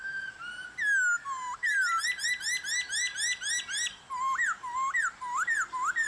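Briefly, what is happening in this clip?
Black-throated laughingthrush singing: phrases of loud, clear whistles, many notes sliding downward, broken by short pauses, with quick runs of thin high notes between the phrases.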